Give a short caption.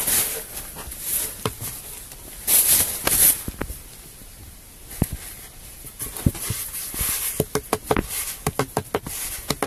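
Hands patting and pressing a ball of bread dough flat on a floured wooden board.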